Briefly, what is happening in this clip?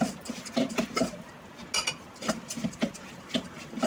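Metal spoon stirring barley grits and gram flour in a stainless steel bowl as buttermilk is worked in, with faint, irregular clinks and scrapes against the bowl.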